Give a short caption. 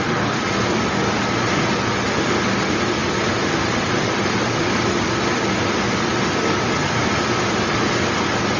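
Large commercial dishwashing machine running: a steady rush of wash noise over a low motor hum, with a thin steady whine.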